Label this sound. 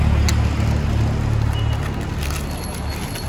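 car engine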